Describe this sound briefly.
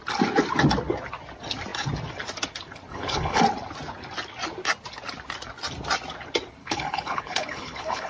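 A metal spoon scraping and clicking against the inside of an opened sea urchin shell as the roe is scooped out, with soft eating sounds. Quiet throughout.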